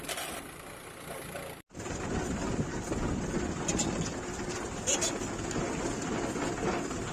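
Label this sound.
tractor engine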